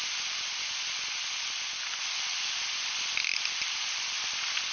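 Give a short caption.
Pressurised spray nozzle hissing into a bare diesel engine block.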